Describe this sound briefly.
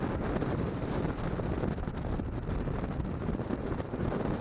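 Wind buffeting the camera's microphone: a steady, loud rushing, heaviest in the low end, with no distinct events.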